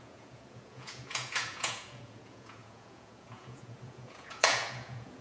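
The safety on the rear of an airsoft SCAR 40mm grenade launcher being worked by hand: a quick run of small clicks about half a second in, then one sharper, louder click about three-quarters of the way through.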